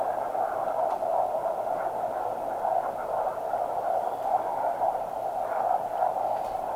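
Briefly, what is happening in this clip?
Steady rushing wind and road noise from a moving vehicle, an even hiss with no change.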